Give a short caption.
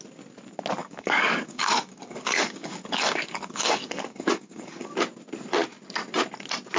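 Close-up crunching bites and chewing of raw cucumber.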